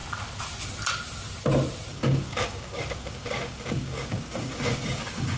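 A handful of faint clicks and knocks, mostly in the first half, as spring clamps are handled and fitted onto the wooden rim of a kayak hatch opening.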